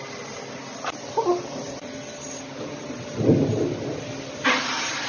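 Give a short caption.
Workbench handling sounds: several sharp knocks of timber set down on a wooden bench, and a few longer scrapes of a steel rule and pencil across the wood, over a steady machine hum.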